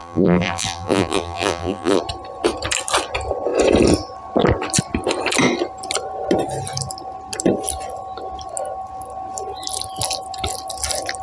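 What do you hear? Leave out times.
Close-miked eating sounds: wet chewing, lip smacks and mouth clicks from eating mutton curry and rice.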